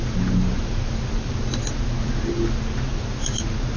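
Computer mouse button clicked twice, about two seconds apart. Each click is a quick pair of sharp ticks, press then release, over near silence.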